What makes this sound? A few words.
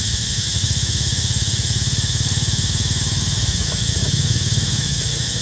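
insects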